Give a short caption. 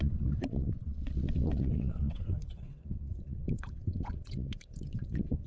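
Hands sloshing and splashing in a shallow tide pool, with water dripping and trickling in a run of small sharp splashes.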